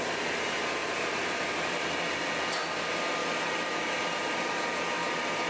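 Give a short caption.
Steady mechanical whir and hum of a Mazak 510C vertical machining center powered up and running, with several constant tones over an even rushing noise.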